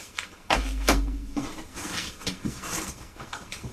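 Clear plastic bag crinkling and hard plastic comic slabs clacking as they are handled, with a heavy low thump about a second in.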